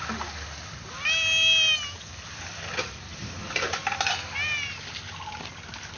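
Domestic cat meowing for food, twice: one long meow about a second in, then a shorter meow that falls in pitch about four and a half seconds in, with a few soft knocks between.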